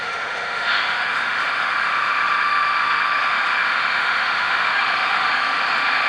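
HO scale model commuter train running along its track: a steady whirring, rolling noise with a faint steady whine in it, which gets louder about half a second in.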